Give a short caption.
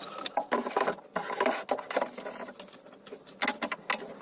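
Hand work on wooden parts: scattered knocks and clicks of wood.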